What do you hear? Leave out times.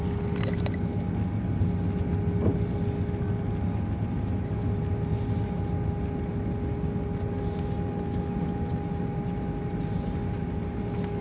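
Cabin noise of an Airbus A320-family jet slowing on the ground after landing.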